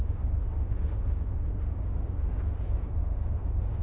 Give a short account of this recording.
A boat is dredging the Seine river, it makes a permanent deaf sound.